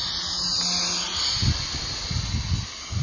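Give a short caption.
Small quadcopter drone's propellers giving a steady high hiss, with irregular low gusts of wind buffeting the microphone.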